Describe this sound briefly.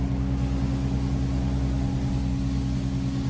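Carpet extraction machine running: its vacuum and motor give a steady humming drone, with a rushing hiss as the wand sprays and sucks water out of the carpet.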